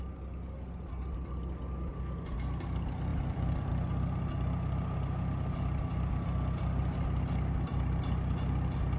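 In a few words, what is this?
tractor engine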